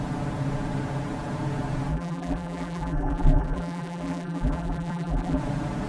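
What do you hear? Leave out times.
Steady electrical hum with hiss, the background noise of the recording.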